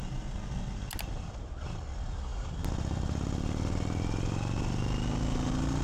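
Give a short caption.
Indian Thunder Stroke 116 air-cooled V-twin running as the bike rolls through a right turn.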